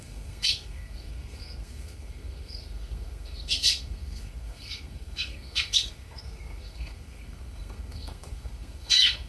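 Small songbirds chirping: short, separate calls scattered over several seconds, the loudest a little before the end.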